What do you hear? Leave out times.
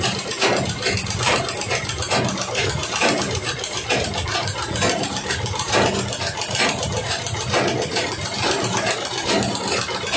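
Sandeep household sewing machine stitching a long seam.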